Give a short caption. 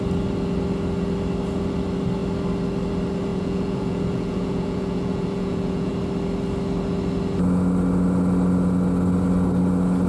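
A ship's diesel engine running at a constant speed, a steady even hum.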